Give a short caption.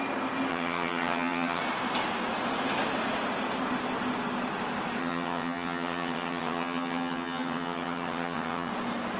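Steady road traffic on a busy city street.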